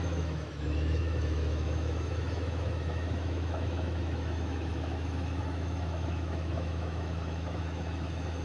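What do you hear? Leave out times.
Caterpillar D6R XL crawler bulldozer's diesel engine running steadily under load as it pushes soil, with its steel tracks running and a steady high whine over the engine.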